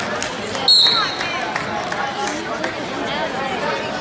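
Referee's whistle, one short blast about a second in, starting the wrestling bout, over steady crowd chatter in the gym.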